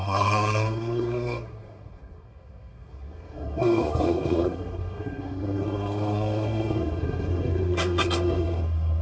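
Diesel coach bus engine running through a loud exhaust as the bus pulls away, dropping in level about one and a half seconds in, then returning with its note climbing slowly. Three short, high toots sound near the end.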